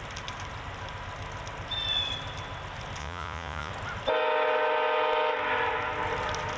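VIA Rail GE P42DC diesel locomotive approaching at low speed with a steady low rumble. A little over four seconds in it sounds its multi-chime air horn in one blast of just over a second.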